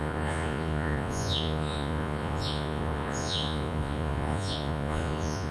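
Rose-ringed parakeet calling: about six short, high calls, each falling in pitch, at irregular intervals.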